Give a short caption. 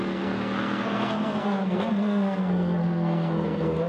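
Racing car engine under hard acceleration, its pitch climbing through each gear and dropping sharply at every upshift.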